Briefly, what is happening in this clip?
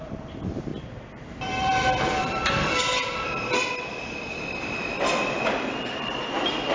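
New York City subway train running out of the station, with a steady rumble of wheels on rail and high-pitched wheel squeal coming and going.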